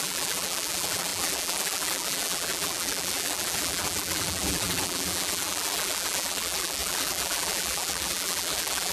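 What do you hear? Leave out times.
Steady rain falling on plant leaves, an even, unbroken hiss.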